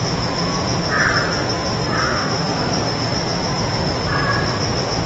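Cricket chirping in a steady, continuous high trill, with a few faint short sounds in the background about one, two and four and a half seconds in.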